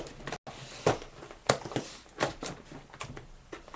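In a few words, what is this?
plastic packaging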